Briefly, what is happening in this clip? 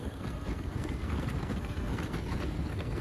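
KTM Duke 200 single-cylinder engine pulling hard at road speed, its pitch rising through the revs, under heavy wind noise on the microphone.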